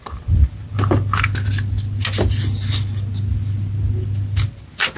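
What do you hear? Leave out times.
Scattered sharp metallic clicks and taps of hand tools and timing-chain parts being handled on the engine.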